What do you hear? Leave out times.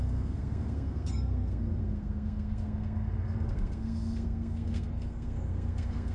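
Interior drone of an Alexander Dennis Enviro400 bus's diesel engine and Voith automatic gearbox as it drives.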